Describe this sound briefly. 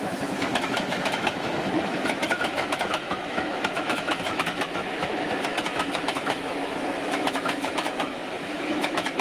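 Steam locomotive hauling coaches passes close by at speed. It chuffs with a hiss of steam as it comes near.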